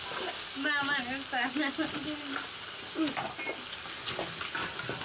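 Chicken pieces frying and sizzling in a large metal wok while a long ladle stirs them, with small scrapes and clicks of the ladle against the pan. A voice is heard briefly over it about a second in.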